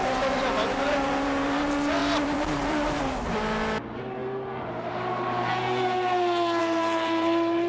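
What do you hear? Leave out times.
In-car sound of a front-wheel-drive, Honda-engined CR-X race car at full throttle.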